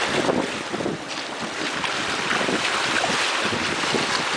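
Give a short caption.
Wind buffeting the microphone over the rushing, splashing water along the hull of a boat moving fast through the sea.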